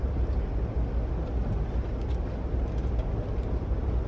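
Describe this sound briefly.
Amtrak passenger train running, heard from inside the carriage: a steady low rumble of wheels on rails with a few faint clicks.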